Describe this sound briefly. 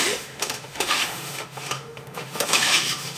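Rifle cleaning rod being worked through the bore of a stainless-barrelled Tikka T3 Hunter rifle to run a cleaning patch, making irregular scraping and clinking of the rod against the metal.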